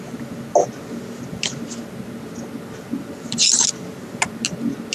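Metal double-pointed knitting needles clicking faintly and now and then, with a short, louder scrape about three and a half seconds in as a needle is worked through the stitches.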